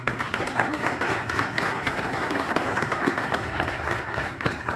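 Audience applauding, a dense patter of many hands clapping that starts a moment in and stops near the end.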